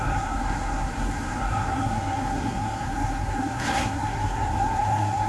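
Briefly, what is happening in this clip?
Stairlift drive motor and gearbox running steadily with a hum and whine as the chair travels up the stairs.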